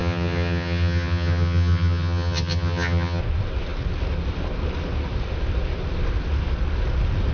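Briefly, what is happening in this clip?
Steady low rumble of wind buffeting the microphone while moving along.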